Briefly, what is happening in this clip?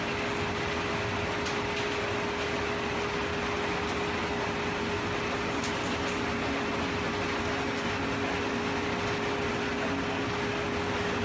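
Steady running noise inside a moving cable-hauled people-mover car, a low rumble and hiss with a constant hum.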